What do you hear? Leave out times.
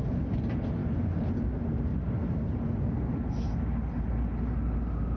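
Hokuriku Shinkansen train running steadily at speed, heard from inside the passenger cabin: an even low rumble with a faint steady whine above it.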